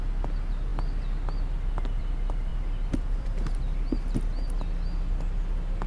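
Rural outdoor ambience with a steady low hum: a small bird chirps in short repeated hooked notes in a few quick groups, and a few scattered light knocks sound through it.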